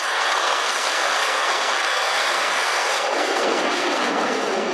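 A Thai bun bang fai festival rocket in flight, its motor burning with a loud, steady rushing roar. In the last couple of seconds the roar slides lower in pitch.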